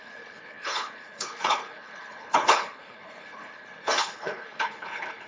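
A 10 mm spanner clinking on the nuts as the eccentric spacers of a V-slot gantry plate are turned to take the play out of its wheels against the rail. It makes a series of short metallic clicks and knocks, the loudest about two and a half seconds in.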